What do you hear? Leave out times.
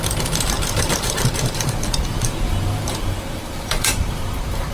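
Usha sewing machine running steadily, its needle stitching through an elastic waistband in a rapid, even patter.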